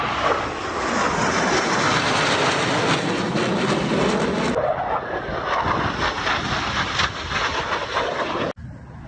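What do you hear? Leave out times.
Formation of Blue Angels F/A-18 Super Hornet jets making a low flyby.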